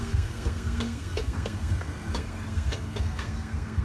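Metal spoon clinking irregularly against a wok over a gas burner, about two sharp clinks a second. A steady sizzling hiss and a low rumble run underneath.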